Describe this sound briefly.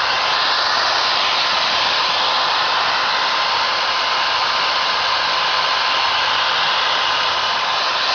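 Electric drill running steadily at speed, driving a water-cooled sharpening stone, a constant motor whine with a thin steady tone.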